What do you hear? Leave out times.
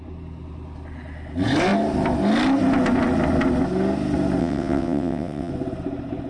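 2003 Ford Mustang Mach 1's 4.6-litre V8 through an aftermarket X-pipe exhaust, idling low.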